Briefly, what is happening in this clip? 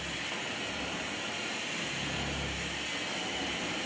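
Benelli 315-ton mechanical press running, with a steady machine hum and a loud air hiss.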